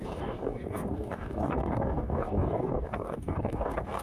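A group of people laughing and talking, with wind buffeting the microphone.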